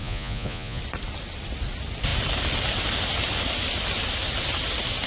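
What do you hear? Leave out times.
Heavy rain pouring down on leaves and ground.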